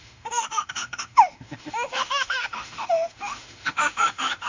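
Baby laughing in a long run of quick, high-pitched giggles that start about half a second in.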